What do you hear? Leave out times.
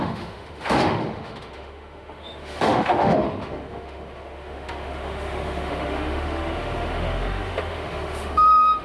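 Ford Cargo dump truck's diesel engine running with the tipper body raised as a load of soil and rocks slides off the bed, with several heavy rushing thuds as clumps drop.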